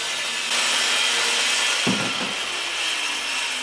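Handheld electric circular saw running at full speed and cutting through a board, getting louder as the blade bites into the wood about a second in. Its low motor hum drops slowly in pitch in the second half as it works under load.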